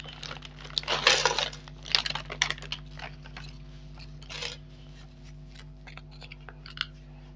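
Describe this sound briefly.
Plastic-foil potato chip packet being torn open and crinkled.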